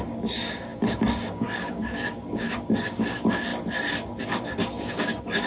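Charcoal pencil scratching over drawing paper in short, quick shading strokes, several a second, with a few louder soft knocks of the point among them.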